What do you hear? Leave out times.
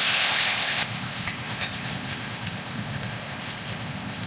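Shredded cabbage sizzling in oil in a frying pan, with a wooden spatula clicking and scraping against the pan as it is stirred.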